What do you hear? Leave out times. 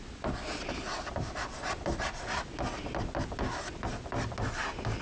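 Chalk writing on a blackboard.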